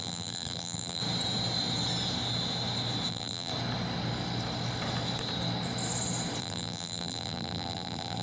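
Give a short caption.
Outdoor ambience: a steady high-pitched insect trill, with scattered short bird chirps and a low steady hum underneath.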